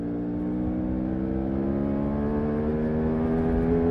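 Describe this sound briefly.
Ducati Multistrada V4 Rally's 1158 cc V4 engine under hard acceleration, heard from the rider's seat: one long pull with the revs rising steadily and the sound getting louder.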